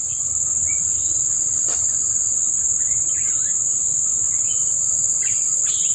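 Steady, shrill chorus of forest insects, a constant high-pitched buzz with no break. There are a few faint short chirps, and one faint click about two seconds in.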